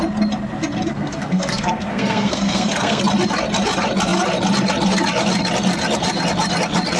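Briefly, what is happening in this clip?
Honey extractor spinning frames of honeycomb to sling out the honey: a steady mechanical whir with fast rattling ticks.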